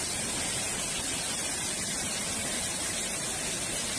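Muddy floodwater torrent rushing past in a steady, dense rush of water. The sound cuts off abruptly near the end.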